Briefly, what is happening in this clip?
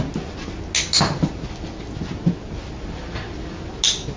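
A few sharp clicks amid soft knocks and light rustling.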